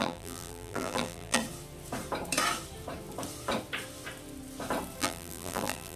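A steel spatula stirring and scraping vermicelli, cashews and raisins around a kadai as they fry in ghee, with a sizzle underneath. The scrapes come in quick strokes, one or two a second, as the vermicelli is browned on a low flame.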